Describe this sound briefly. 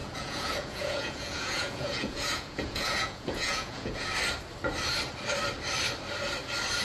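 A flat steel scraper with a square 90-degree edge drawn again and again along a wooden axe handle in quick repeated strokes, stripping the factory varnish down to bare wood.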